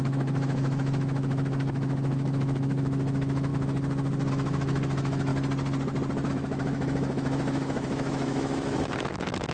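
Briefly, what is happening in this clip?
Robinson R44 Raven II helicopter in flight, heard from inside the cabin: its engine and rotors make a loud, steady drone.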